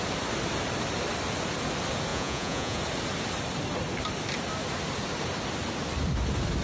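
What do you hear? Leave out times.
Steady rush of a cascading mountain creek and waterfall, with a few low thumps.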